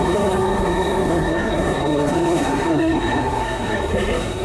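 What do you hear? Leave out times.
Singapore MRT train heard from inside the carriage, its motor whine falling in pitch as it slows, with some wheel squeal.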